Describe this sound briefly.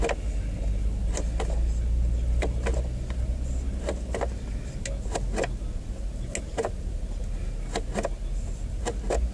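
Repeated sharp plastic clicks of a Ford Escape's trip-odometer button being pressed, often in quick pairs, stepping the instrument cluster through its self-test menu, over a steady low hum.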